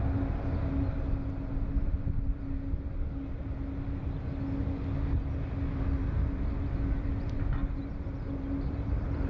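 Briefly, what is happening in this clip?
Boeing 777-200's twin jet engines running at low power as the airliner rolls slowly away after landing: a steady low rumble with a constant hum.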